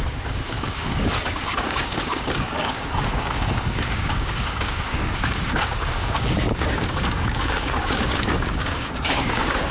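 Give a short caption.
Wind rushing over the camera microphone of a mountain bike riding down a rocky dirt trail, with a heavy rumble and many short knocks and rattles from the bike jolting over bumps.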